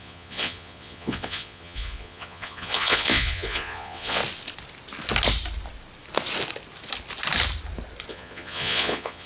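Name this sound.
stick breaking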